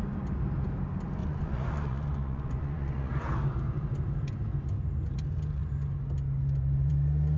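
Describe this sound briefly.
2003 Mustang Cobra's supercharged 4.6-litre V8 heard from inside the cabin under light throttle, engine not yet fully warm.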